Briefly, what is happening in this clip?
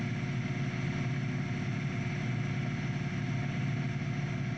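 Light aircraft engine and propeller droning steadily, heard inside the cabin.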